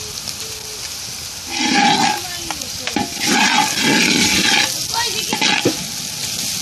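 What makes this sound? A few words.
frying onions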